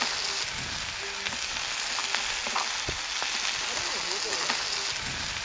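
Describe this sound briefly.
Sausages, steak and prawn and chicken skewers sizzling on a steel barbecue hot plate over a wood fire.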